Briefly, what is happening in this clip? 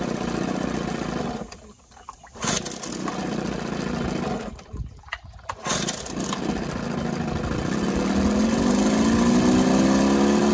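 1979 Johnson 15 hp two-cylinder two-stroke outboard running in a test barrel after repair.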